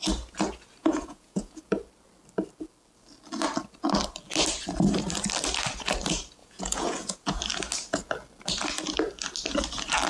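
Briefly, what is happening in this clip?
Plastic poly mailer being cut open with a knife and handled: crinkling film, with the blade slicing and scraping along the plastic in irregular bursts.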